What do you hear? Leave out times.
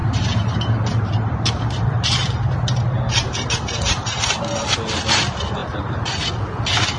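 Handling and footstep noise from someone walking on dry dirt while filming with a phone.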